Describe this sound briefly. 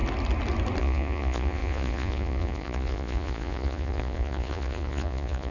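Rain and wind on the microphone: a steady low rumble of wind buffeting with many small ticks of raindrops striking.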